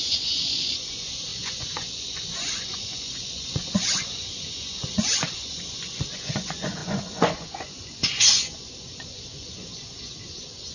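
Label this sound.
insects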